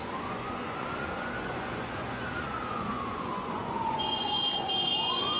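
Emergency vehicle siren wailing on the street below, rising slowly, falling for about three seconds, then rising again, over city background noise. A second steady, high-pitched tone joins near the end.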